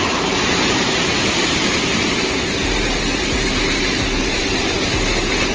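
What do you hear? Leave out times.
Pressure-washer wands spraying water onto a semi truck in an enclosed wash bay: a steady, loud rushing hiss with a machinery hum underneath.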